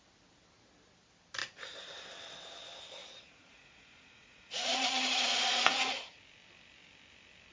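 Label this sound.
servo motor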